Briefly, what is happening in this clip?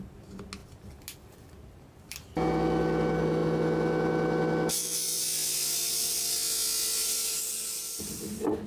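A clear vacuum-formed plastic windshield being worked out of its epoxy resin mould by hand, scraped with a blade and pried with a thin metal rod, giving scattered sharp taps, clicks and short scrapes.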